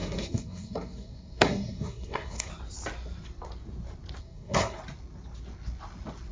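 Scattered knocks and clicks, the two loudest about one and a half seconds and nearly five seconds in, over a low steady hum that fades out after about two seconds.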